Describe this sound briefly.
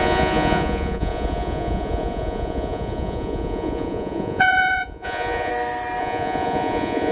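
Diesel locomotive sounding its horn as it pulls into the station.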